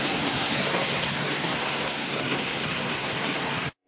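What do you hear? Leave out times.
HO-gauge model train cars rolling along the layout track: a steady running rumble of wheels on rail.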